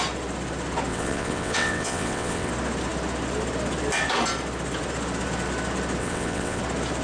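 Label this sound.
welder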